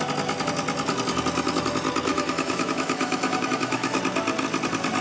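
A 1981 Yamaha PW50's small two-stroke single-cylinder engine running steadily, with a rapid, even pulsing beat.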